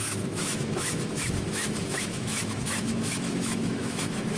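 Cotton fabric rustling and rubbing in soft, repeated strokes, about three or four a second, as a sewn tie is worked right side out by hand.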